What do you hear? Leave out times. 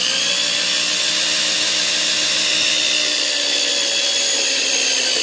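Handheld electric drill.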